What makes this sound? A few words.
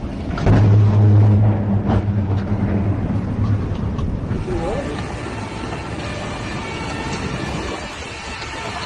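rainstorm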